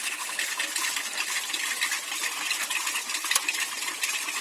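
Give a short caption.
Water splashing and running steadily inside an aerobic septic treatment station, where the compressor-driven air-lift draws water up, aerates it and sprays it over the bio-media.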